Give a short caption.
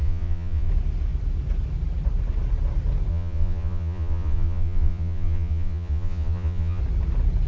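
Deep, steady rumble of a car ferry's engines and hull, heard inside a passenger cabin while the ship rocks in a rough sea.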